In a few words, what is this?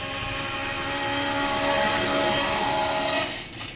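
engine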